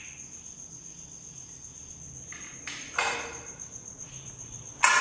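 Crickets trilling steadily at a high pitch, with two louder short scuffing noises, one about three seconds in and a stronger one near the end.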